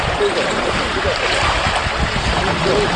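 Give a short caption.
Wind gusting on the microphone over the steady wash of small waves lapping in shallow lake water.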